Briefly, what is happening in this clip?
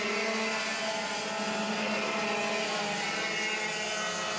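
Several two-stroke racing kart engines running at high revs as the karts race round the track. They make a steady, dense buzz of many overlapping pitches.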